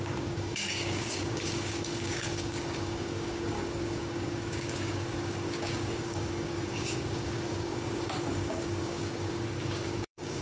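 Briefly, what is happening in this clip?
Cashews and raisins frying in hot fat in a small steel pan: a steady sizzle under a steady hum, broken by metal clinks and clatters.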